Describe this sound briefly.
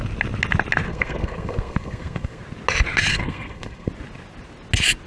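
Clicking and scratchy rustling from a spinning reel being cranked and the angler's handling close to the chest-mounted camera as a crappie is reeled in.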